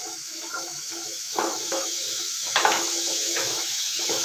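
A wooden spatula stirring black chickpeas in spiced oil in a non-stick frying pan: a few short scrapes and knocks against the pan, the sharpest about two and a half seconds in, over a steady frying sizzle.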